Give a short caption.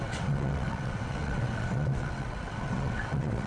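An RA2 diesel railbus running at speed, heard from inside the passenger saloon.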